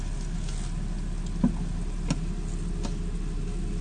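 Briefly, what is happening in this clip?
A steady low hum.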